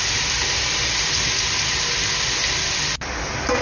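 Minced garlic sizzling in hot cooking oil in a steel pot, frying until golden and fragrant: a steady hiss that cuts off abruptly a little after three seconds in, leaving a fainter sound.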